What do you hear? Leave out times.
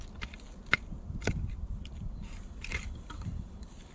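A short-handled digging tool chopping and scraping into loose soil.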